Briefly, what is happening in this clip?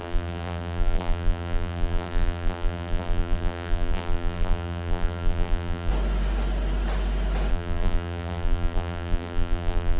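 Steady low hum that does not change, with a few faint scattered knocks, likely feet landing on a tiled floor during jumping exercise.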